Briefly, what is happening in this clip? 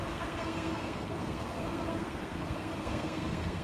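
SBB RABDe 500 ICN tilting electric trains passing: steady rolling and wheel noise with a pitched whine.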